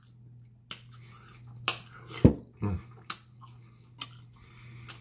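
Wet mouth smacks and finger-licking sounds from eating pig tail by hand, a handful of sharp separate clicks scattered through, over a steady low hum.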